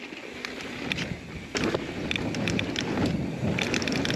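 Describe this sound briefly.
Mountain bike being ridden over rough trail.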